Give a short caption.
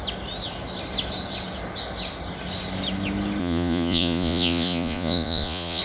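Small birds giving many short, high chirps in quick succession, over a steady low background rumble.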